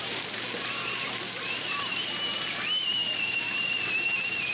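Splash-pad water spraying and pattering in a steady hiss, with a child's long, high squeal held for about three seconds from near the middle, dipping at the end.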